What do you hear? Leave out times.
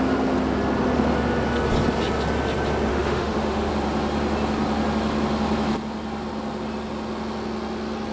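Fendt 700-series tractor engine running steadily as it pulls a loaded silage trailer across the clamp.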